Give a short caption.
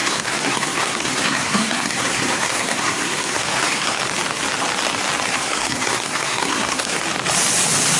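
Steady rain falling, an even hiss of drops.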